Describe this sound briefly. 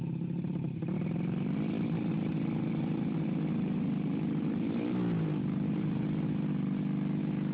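Small motorcycle engines running hard at speed, one loud engine tone dropping and climbing back up in pitch several times.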